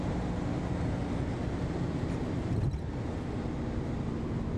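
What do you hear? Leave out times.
VW Golf Mk3 VR6 Syncro's narrow-angle six-cylinder engine heard from inside the cabin under way, a steady drone that holds its pitch for stretches and breaks off and resumes a few times.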